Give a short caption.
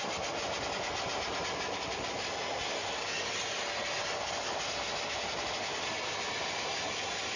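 Wet vacuum cleaner running, its wide clear plastic carpet nozzle sucking dirty water out of a soaked carpet: a steady rushing hiss over a faint motor whine.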